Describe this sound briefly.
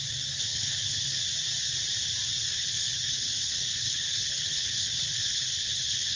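Loud, steady chorus of insects buzzing in the trees, unbroken throughout, over a low steady hum.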